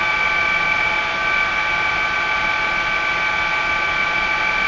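Steady helicopter noise: an even rushing hiss with a constant high whine over it, unchanging throughout.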